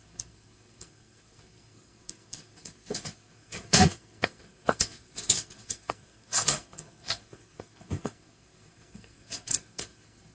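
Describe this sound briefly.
Irregular small clicks and taps from handling lip makeup as it is applied: lipstick tubes and caps being worked in the hand.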